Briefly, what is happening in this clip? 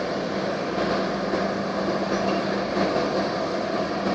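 A boat's engine running with a steady drone and a constant low hum, under a continuous rush of water and wind.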